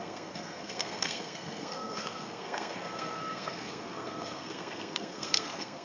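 Outdoor ambience: a steady hiss with a short, steady, high note repeated four times, each about half a second long, and a few sharp clicks, the loudest near the end.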